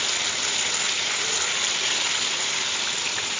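Chicken and fresh curd sizzling in hot oil in a pan, a steady hiss as the yogurt's moisture meets the oil.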